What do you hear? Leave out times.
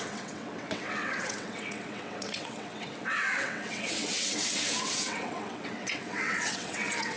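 Eating by hand from a steel plate: fingers mixing rice and curry on the metal and chewing, heard as small wet clicks.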